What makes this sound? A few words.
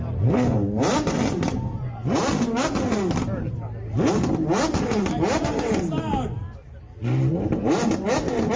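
car engine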